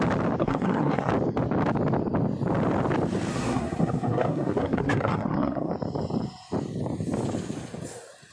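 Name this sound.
wind noise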